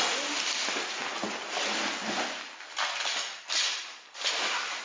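Nylon storage bag and the folded mesh cat tent inside it rustling as the tent is pulled out and handled, with several louder swishes in the second half.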